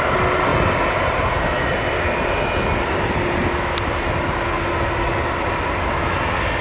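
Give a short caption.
Boeing 767-300's jet engines running at taxi power: a steady rumble with a constant hum and a thin high whine.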